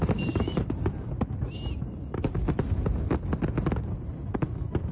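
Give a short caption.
Fireworks going off in a dense, continuous run of pops and crackling bangs, with a few brief high whistles.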